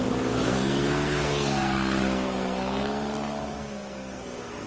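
Motorcycle engines passing close through a bend and accelerating out of it: the note climbs, dips briefly and climbs again, then drops and fades as the bikes pull away.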